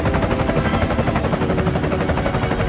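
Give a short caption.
Kamov Ka-52 helicopter's coaxial rotors beating in a rapid, even chop, holding steady as it flies low, with a faint engine hum underneath.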